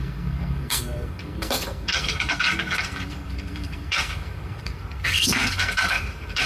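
Badminton racket being strung on a stringing machine. String is drawn through the frame in two longer swishing pulls, with several sharp clicks from the machine and racket in between.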